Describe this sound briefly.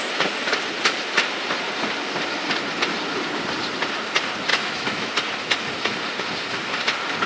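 A moving steam-hauled passenger train heard from inside a carriage at an open window: regular sharp clicks of the carriage wheels passing over the rail joints, over steady running noise.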